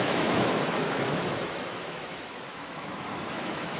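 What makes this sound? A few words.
ocean waves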